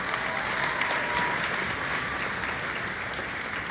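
Audience applauding, the clapping swelling at the start and slowly dying down near the end.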